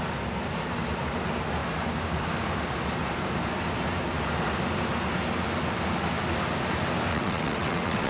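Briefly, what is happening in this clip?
Freight train of loaded open wagons rolling through, a steady rumble and hiss of wheels on rail that grows louder throughout.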